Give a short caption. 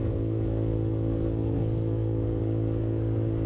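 150cc Super Hornet automatic motorcycle engine running steadily at cruising speed.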